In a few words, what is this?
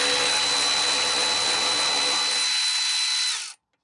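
power tool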